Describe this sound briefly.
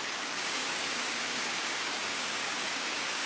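Steady rush of water from a small waterfall and the stream running over rock below it, an even hiss that holds throughout.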